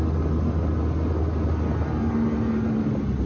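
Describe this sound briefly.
Boat's outboard motor running under way with a steady drone.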